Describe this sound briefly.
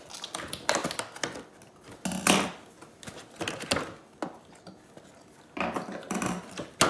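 Cardboard and plastic doll packaging being handled and pulled open: scattered crinkles, rustles, taps and clicks.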